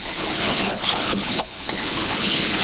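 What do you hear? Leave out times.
Chalk scratching on a blackboard as words are written, heard through a constant loud hiss.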